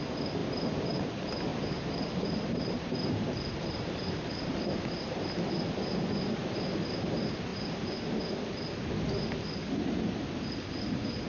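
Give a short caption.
Steady rain from a thunderstorm with thunder rumbling.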